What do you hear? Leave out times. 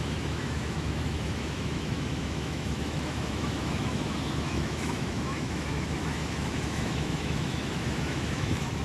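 Steady low outdoor rumble with a faint underlying hum.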